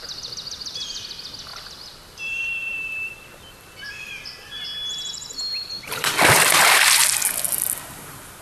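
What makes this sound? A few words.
beaver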